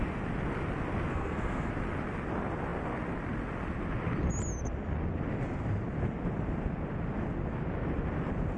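Steady rushing road and wind noise from a moving vehicle at highway speed, with wind buffeting the microphone. A brief high whistling tone sounds about halfway through, and a longer high warbling whistle comes in near the end.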